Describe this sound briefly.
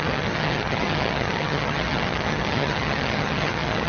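A swollen stream in flood rushing past, a loud, steady noise of fast-moving floodwater. The river is close to overflowing its banks after heavy rain.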